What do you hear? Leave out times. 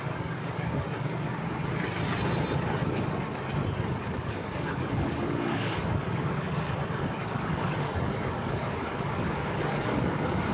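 Motorcycle on the move: its engine running steadily under constant wind and road noise.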